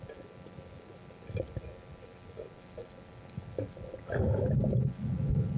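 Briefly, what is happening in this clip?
Muffled underwater noise from a diver's camera on a night dive.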